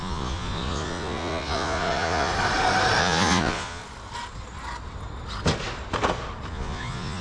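Electric drivetrain of an Outcast 8S RC truck (1100kV brushless motor, Hobbywing Max 5 G2 ESC) whining up in pitch under throttle for about two seconds, then cutting off suddenly as the throttle is released. A couple of sharp knocks follow, typical of the truck hitting or landing on the dirt.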